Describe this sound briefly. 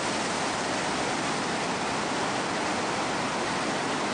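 River rapid pouring over a rock ledge: a steady, loud rush of whitewater close to the microphone.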